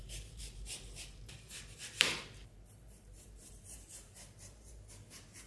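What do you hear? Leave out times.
Kitchen work: a dozen or more sharp knocks and clicks at irregular intervals, over a faint low hum that comes and goes.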